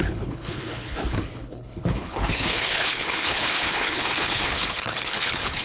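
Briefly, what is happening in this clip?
A cardboard shipping box being slit open along its taped seam with a utility knife and its flaps pulled open. Scattered clicks and knocks of cardboard handling, with stretches of scraping and rustling.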